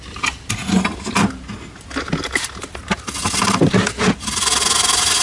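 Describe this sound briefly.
Small tools and parts being handled during circuit-board repair work: scattered clicks and taps.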